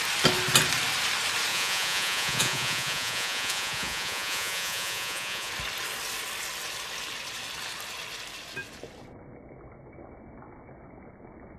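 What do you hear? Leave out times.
Udon noodles and minced pork sizzling as they stir-fry in a nonstick frying pan, with a few sharp knocks of the utensil against the pan.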